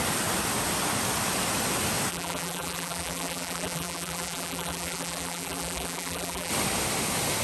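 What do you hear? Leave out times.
A small waterfall pouring into a rocky pool makes a steady rush of falling water.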